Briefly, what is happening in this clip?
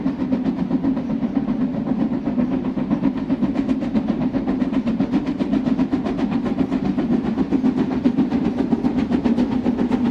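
Model railway train running along its track, heard from a camera riding on one of its wagons: a steady hum with fine ticking from the wheels over the rails.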